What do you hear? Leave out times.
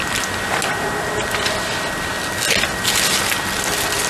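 Shallow creek trickling, with scattered sharp snaps and knocks from someone working in the stream.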